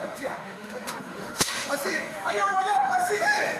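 A single loud, sharp crack of a blow landing about one and a half seconds in, with a fainter smack just before it. Then men's voices resume.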